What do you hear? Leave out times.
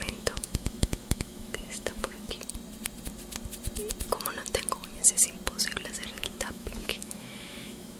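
Close, soft whispering into a binaural microphone, with frequent light clicks and taps from small objects handled right beside it.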